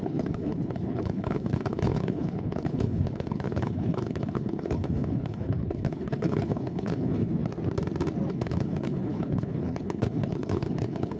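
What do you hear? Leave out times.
Daytime fireworks barrage: a dense, unbroken stream of rapid bangs and crackles with no pauses.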